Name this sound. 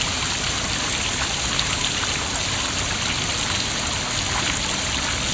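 background noise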